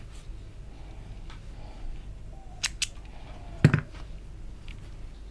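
Small spring-loaded thread snips cutting yarn ends: two quick, sharp snips about three seconds in, then a louder knock a moment later.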